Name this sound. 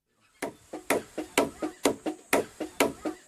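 bark stripping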